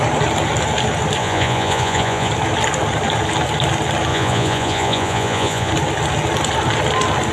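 Chicken and pasta sizzling in a nonstick frying pan: a steady crackling hiss with many small scattered pops.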